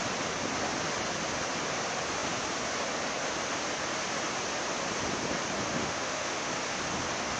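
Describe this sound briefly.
Flash-flood torrent of muddy water rushing past, a steady loud rush of water.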